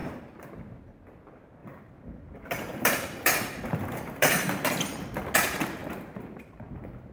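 Steel longswords clashing and striking plate armour during sparring: one sharp metallic hit just after the start, then a quick run of about five louder clashes from about two and a half to five and a half seconds in, each ringing briefly.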